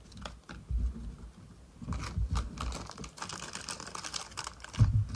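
Foil trading-card pack being handled: scattered crinkles and clicks of the wrapper, growing denser about one and a half seconds in, with a few dull thumps near the end.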